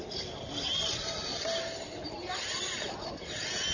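Electric drive motors and plastic gearing of a radio-controlled Bruder CAT compact loader model whining as it drives over sand. The sound swells and fades in several bursts as it moves.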